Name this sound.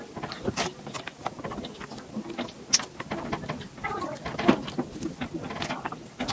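hair handling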